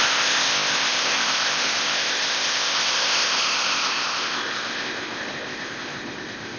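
Small turbojet engine of a radio-controlled model jet running with a loud, even hiss. It eases off about three and a half seconds in, and a high whine falls in pitch near the end.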